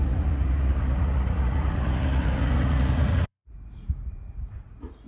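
Motorcycle running steadily at low speed in traffic, its engine mixed with wind and road noise on the mic. It cuts off abruptly about three and a half seconds in, leaving quiet room sound with a few faint knocks.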